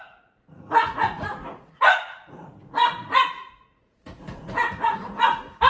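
Cavalier King Charles spaniel barking in excited play, a string of short, high barks in quick clusters, with a brief pause midway and a fast run of barks near the end.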